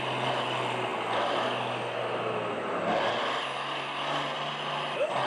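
Semi-truck's diesel engine running hard at full throttle under heavy load, pulling a weight sled. The engine note dips briefly about three seconds in, then settles slightly higher.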